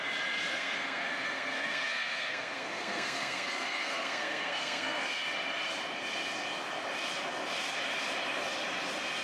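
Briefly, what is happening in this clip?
The BAC Lightning F6's two Rolls-Royce Avon turbojets running loud, with a high whine that rises and falls over the roar as the jet is marshalled out and taxis.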